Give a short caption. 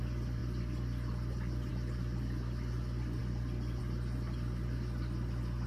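Aquarium pump humming steadily with a faint wash of moving water.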